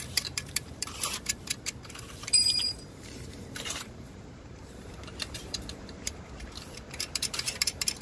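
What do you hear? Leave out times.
Small metal parts clinking and tapping as a tamper switch's steel bracket and clamp hardware are fitted to a gate valve's yoke.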